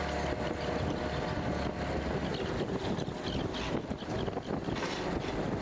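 Fishing boat's engine and deck machinery running steadily, with wind buffeting the microphone. The low hum fades in the middle and comes back near the end, along with a short steady whine.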